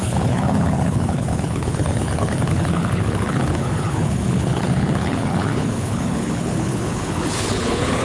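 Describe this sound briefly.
City bus engine running close by with a deep steady rumble, its pitch rising as it pulls away.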